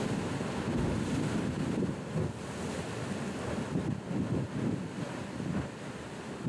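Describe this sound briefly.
Sea surf surging and washing through a narrow channel between shoreline rocks, a steady rushing wash, with gusts of wind buffeting the microphone.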